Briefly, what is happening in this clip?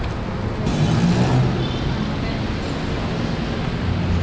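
Steady city road traffic noise from cars on a busy street, with a low rumble underneath.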